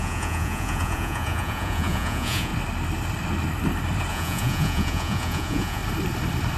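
Mini combine harvester mounted on a Farmtrac 6055 four-cylinder tractor, its engine and threshing machinery running with a steady low hum as it harvests wheat.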